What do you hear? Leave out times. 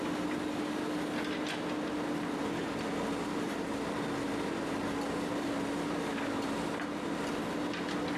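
JCB 3DX backhoe loader's diesel engine running at a steady speed while the backhoe arm digs soil, with scattered clanks and knocks from the bucket and arm.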